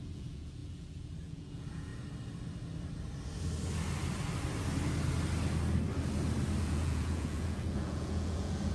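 Washworld Razor touchless car wash spraying high-pressure water jets over the car, heard from inside the cabin as a steady low hum with a loud hiss of spray drumming on the body and glass that sets in about three seconds in.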